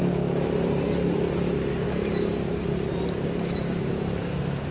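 Steady hum of a vehicle engine running, with short high chirps about three times.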